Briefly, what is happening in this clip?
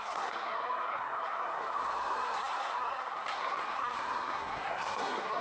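Ice hockey play on a rink: a steady hiss of skate blades on the ice, broken by about five sharp cracks of sticks and puck.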